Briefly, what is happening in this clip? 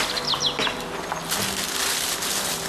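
Hands scraping and patting loose soil and rustling dry leaves while hilling up young potato plants in a raised bed.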